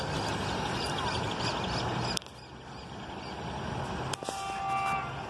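Loaded freight train of hopper wagons rolling past on the rails: a steady rumble of wheels on track. A few steady high metallic tones ring out near the end.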